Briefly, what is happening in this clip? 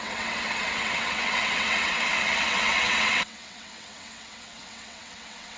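Compressed-air jet hissing out of a small lab nozzle.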